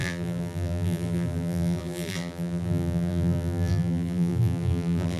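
Plastic spiralizer lid and blade disc of a Ninja food processor handled by hand: a few light clicks and knocks as the leftover potato piece is picked off the disc. Under them runs a low hum that swells and fades.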